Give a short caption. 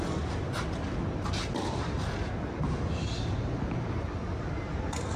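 Tennis ball being struck by rackets and bouncing during a rally: sharp knocks at uneven intervals.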